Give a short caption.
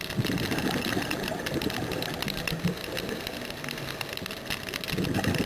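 Underwater sound of scuba diving.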